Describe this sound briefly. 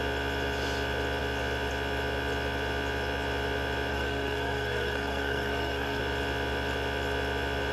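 Mini benchtop centrifuge running at speed: a steady motor hum made of several held tones.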